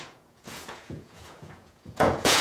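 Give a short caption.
Large hanging sheets of paper being struck and torn: several sharp slaps and hits.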